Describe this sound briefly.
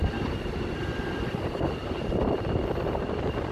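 Airport ambience: a steady low rumble of distant aircraft engines.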